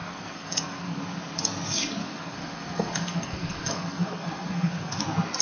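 Computer mouse and keyboard clicks, a dozen or so short, sharp clicks spaced irregularly, over a faint steady low hum.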